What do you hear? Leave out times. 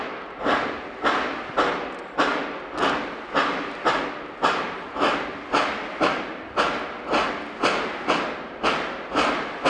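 Steam locomotive working hard.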